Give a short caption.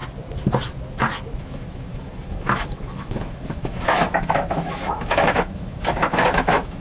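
Kitchen work sounds: scattered sharp knocks and clicks.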